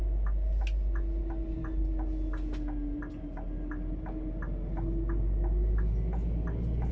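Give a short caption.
Biogas Scania P280 truck running, heard from inside the cab as a deep, steady rumble.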